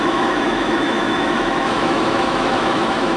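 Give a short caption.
F-16 fighter jet cockpit noise in flight: a steady drone of engine and rushing air with several steady tones.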